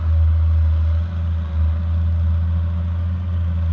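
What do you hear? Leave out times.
Diesel engine of a D31 crawler bulldozer running steadily while it pushes dirt.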